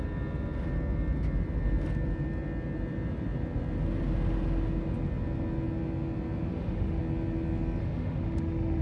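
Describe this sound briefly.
Airbus A320 jet engines at takeoff thrust, heard inside the cabin over the wing, with the rumble and a few sharp thumps of the wheels rolling down the runway.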